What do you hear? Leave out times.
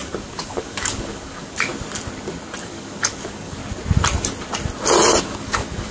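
Close-up eating sounds: fingers mixing wet, water-soaked rice and small clicks of chewing.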